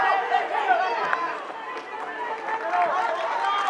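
Several voices shouting and calling over one another from around a football pitch during play.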